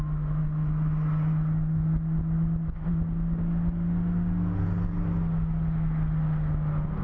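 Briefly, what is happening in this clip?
BMW E30 race car's engine heard from inside the cockpit, running hard at speed on a race track. Its pitch holds steady along the straights and drops and climbs again at gear changes and corners.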